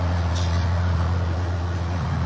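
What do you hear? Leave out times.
Fire trucks' diesel engines running steadily at the scene, a loud, continuous low drone that does not change in pitch.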